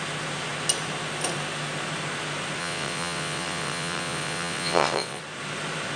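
A heavy cast-iron brake caliper lifted out of a bench vise and set down on the workbench with one short metallic clunk about four and a half seconds in, after two light metal clicks from the vise handle near the start. A steady mechanical hum runs underneath.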